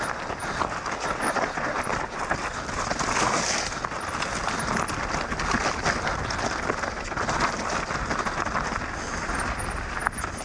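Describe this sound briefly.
Mountain bike descending at speed, heard from a GoPro on the rider: a steady rush of wind and tyre noise on the trail, with constant rattling and clattering from the bike over rough ground.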